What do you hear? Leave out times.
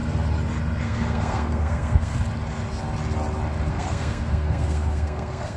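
Tractor engine running steadily as it tows a fertiliser spreader broadcasting dry cow manure, a steady low rumble.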